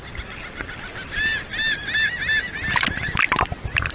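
Gulls calling overhead: a quick run of about six short, arched cries. Near the end, loud splashing and water noise as the camera breaks the surface and dips under.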